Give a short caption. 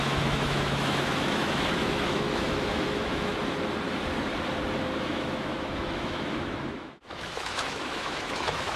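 Four Winns 215 Sundowner sportsboat running at speed on open water, its MerCruiser 4.3-litre V6 MPI sterndrive engine heard as a steady low hum over wind on the microphone and rushing water.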